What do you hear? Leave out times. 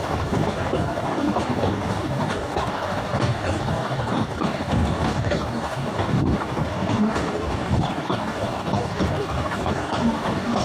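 Narrow gauge steam train under way, heard from inside a carriage: the coach runs with a steady rumble while its wheels click and knock irregularly over the rail joints.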